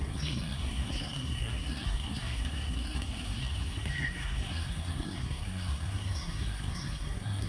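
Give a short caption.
Outdoor ambience.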